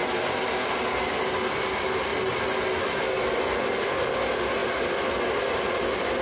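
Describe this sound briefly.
Handheld hair dryer running steadily, blowing air through hair as it is blow-dried.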